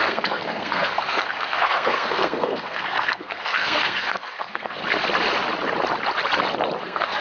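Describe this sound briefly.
Choppy sea splashing and lapping against a sea kayak's hull as it is paddled, with paddle blades dipping and pulling through the water, heard close up from the kayak's deck. The water noise rises and falls unevenly with brief splashes throughout.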